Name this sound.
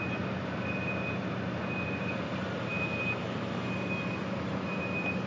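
haul truck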